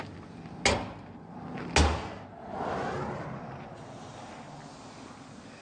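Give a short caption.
Metal parts of a steel cabinet smoker being worked.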